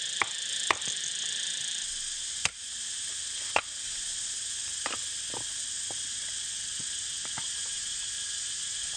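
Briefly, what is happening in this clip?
Steady high-pitched drone of forest insects, with sharp clicks and knocks over it.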